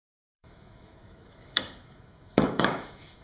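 Fret wire being clipped with fret nippers: a click, then two sharp snaps in quick succession a little before two and a half seconds in, and a faint click near the end.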